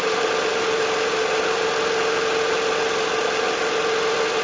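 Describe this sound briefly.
A steady mechanical hum at one constant pitch, like an engine or machine idling.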